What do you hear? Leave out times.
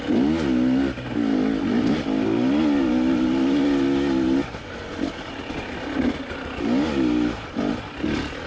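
2021 KTM 300 XC TPI two-stroke dirt bike engine revving up and down repeatedly under riding throttle.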